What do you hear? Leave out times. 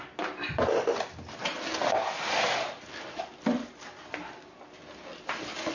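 Cardboard packaging being handled and opened by hand: flaps scraping and knocking in a series of short thumps, with the plastic bag around the pot crinkling in between.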